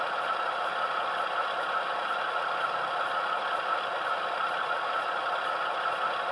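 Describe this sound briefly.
DCC sound decoder in a model of the prototype diesel locomotive Falcon, playing its recorded diesel engine through the model's small speaker. The engine comes in suddenly and runs steadily.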